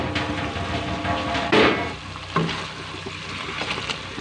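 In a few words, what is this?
stirring pot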